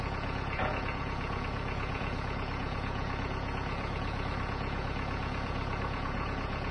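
Small tractor engine idling steadily, with one sharp metallic click about a second in.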